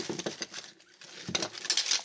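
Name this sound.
plastic bag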